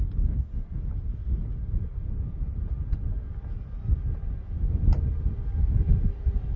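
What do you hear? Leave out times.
Wind buffeting the camera microphone on an open sea pier: a heavy low rumble that swells and eases unevenly.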